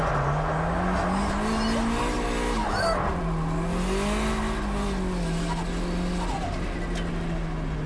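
Drift car's engine heard from inside the cabin, its revs rising and falling again and again through a drift, with tyre noise underneath. Near the end the engine note drops as it comes off the throttle.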